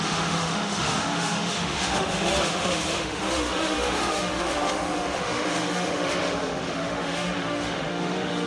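Grand Prix hydroplane race boats' engines running at racing speed: a loud, continuous drone whose pitch wavers up and down from about two seconds in.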